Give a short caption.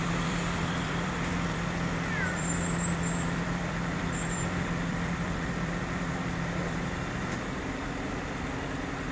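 A self-loader truck's engine running under hydraulic load while its tilting bed, loaded with an asphalt paver, is drawn back into travelling position.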